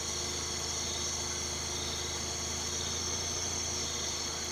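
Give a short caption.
A vehicle engine idling steadily, with a constant high chorus of night insects over it.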